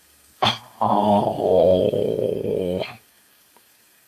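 A short sharp sound, then a long wavering moan-like vocal sound lasting about two seconds that stops abruptly.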